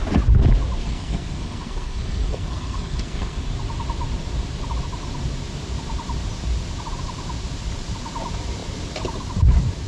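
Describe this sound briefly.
Handling noise from the camera on the drone: knocks and rubbing as it is gripped and moved about.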